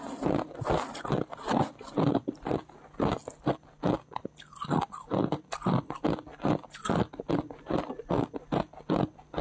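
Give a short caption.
Crushed ice being bitten and chewed close to the microphone.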